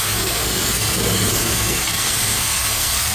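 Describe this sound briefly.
Food frying in hot oil in a pan.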